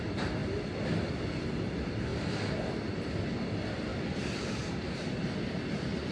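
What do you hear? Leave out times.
Container freight train passing through a station: steady rumble of its flat wagons' wheels on the rails.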